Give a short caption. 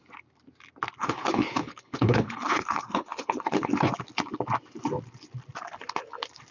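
Plastic wrap being torn and crinkled off a sealed 2016 Topps Stadium Club baseball card box in irregular crackling bursts.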